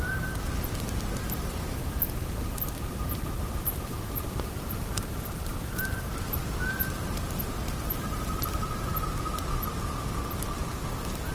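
Outdoor ambience: a bird repeats short chirps, often in pairs, over a steady low hiss. A faint high ticking runs about twice a second, and there is a sharp click near the end.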